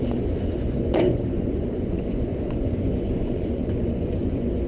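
Gas stove burner running with a steady low rush under an aluminium llanera of sugar being caramelized. About a second in, one sharp metal clank as the mold is moved on the burner grate with tongs.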